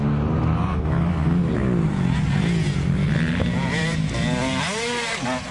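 Motocross bike engines running hard, their pitch rising and falling with the throttle. A quick run of throttle blips comes about five seconds in.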